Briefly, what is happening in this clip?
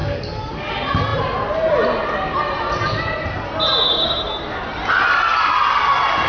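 Volleyball play in a gym hall.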